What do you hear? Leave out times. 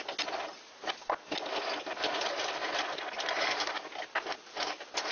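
Metal-on-metal handling of a lathe chuck and chuck key: scattered sharp clicks and clinks.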